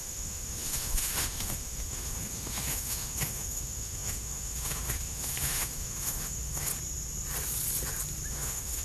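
Knife cutting and scraping the fat layer from the flesh side of a raw cow hide, in short irregular strokes.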